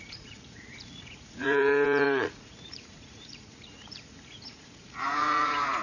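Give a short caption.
Cows mooing.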